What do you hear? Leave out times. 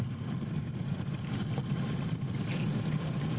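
Boat's outboard motor running steadily at trolling speed, a low even rumble mixed with wind and water noise.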